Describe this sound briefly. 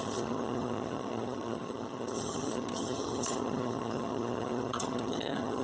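Steady electrical mains hum.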